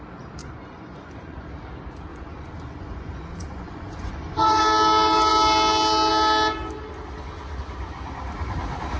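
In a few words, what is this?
train horn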